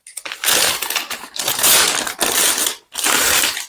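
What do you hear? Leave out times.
Plastic parcel packaging crinkling and rustling as it is handled and pulled open, in several loud spells with short quiet gaps between.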